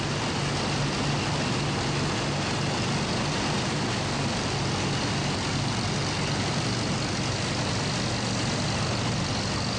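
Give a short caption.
Vintage Allis-Chalmers All-Crop self-propelled combine harvesting wheat: its engine and threshing machinery running steadily at a constant low hum with a wide mechanical rush over it.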